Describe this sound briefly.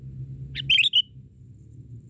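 Sooty-headed bulbul calls.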